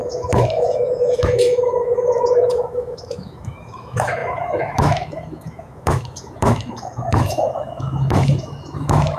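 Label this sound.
basketball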